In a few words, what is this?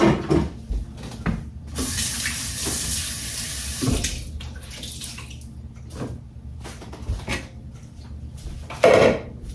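water tap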